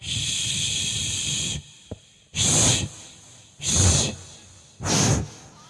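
Forceful breathy hissing into a microphone: one long exhaled hiss, then three shorter sharp breaths about a second apart.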